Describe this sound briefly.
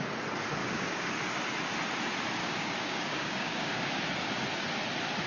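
Floodwater of a swollen river rushing over falls: a steady, loud rush of churning whitewater.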